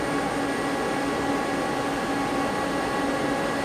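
Steady running hum of an idle, powered-up Mazak CNC lathe: several steady tones over an even hiss, unchanging throughout.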